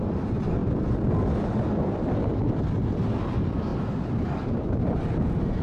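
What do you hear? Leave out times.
Loaded coal hopper cars of a freight train rolling past at close range: a loud, steady rumble of steel wheels on the rails, with scattered clicks as the wheels cross rail joints.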